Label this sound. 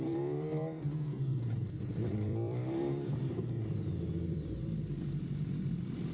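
motorcycle engine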